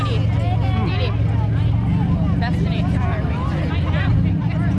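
Demolition derby car engines idling, a steady low rumble, while several people chat nearby.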